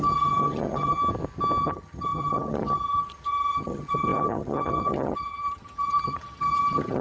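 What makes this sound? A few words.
backup alarm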